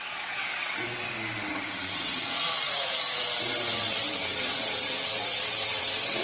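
A small motor running steadily, its pitch wavering slowly, with a hiss that grows louder about one and a half seconds in.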